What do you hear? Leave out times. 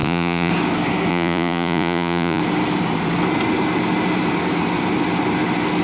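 JCB backhoe loader's diesel engine running at a steady speed while it works.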